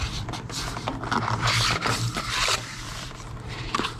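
Cardboard packaging rustling and scraping as a narrow white cardboard insert box is slid out of a gift box: a run of irregular scrapes, busiest in the middle.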